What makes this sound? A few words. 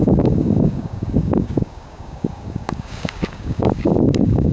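wind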